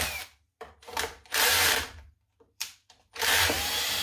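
Cordless drill-driver unscrewing the fasteners that hold the wooden workbench legs together, run in three short bursts with light clicks between.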